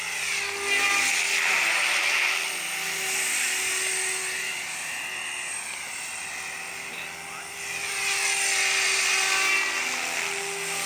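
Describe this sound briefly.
Mikado Logo 480 electric RC helicopter flying aerobatics: a steady whine of motor and rotor blades that rises and falls in pitch and swells in loudness as it manoeuvres.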